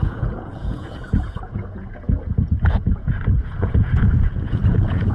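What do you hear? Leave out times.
Scuba breathing underwater.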